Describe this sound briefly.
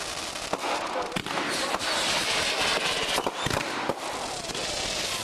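Fireworks display: a dense, continuous run of bangs and crackles from aerial bursts, with a few descending whistles.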